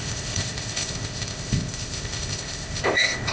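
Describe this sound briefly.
Millet dosa frying in a hot pan, the oil drizzled around it sizzling steadily with scattered small crackles.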